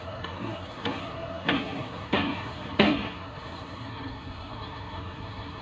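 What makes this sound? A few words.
diesel engine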